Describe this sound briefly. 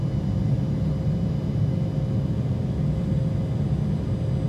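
Airliner cabin noise during the climb after takeoff.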